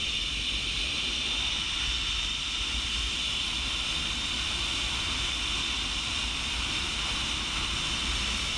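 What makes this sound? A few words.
zipline trolley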